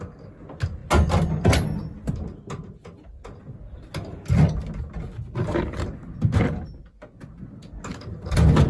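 Drawers of a steel Halfords mechanics tool chest sliding on their runners and shutting with a series of clunks, the loudest near the end.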